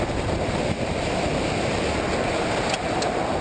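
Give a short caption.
Sodi RT8 rental kart engine running hard at speed, heard onboard.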